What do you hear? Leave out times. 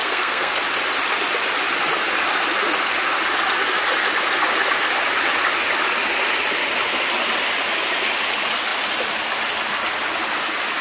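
Mountain stream rushing down rocky cascades.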